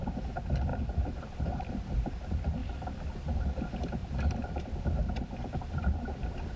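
A kayak on calm water, heard from a camera on its bow: a low, uneven rumble with scattered light knocks and clicks.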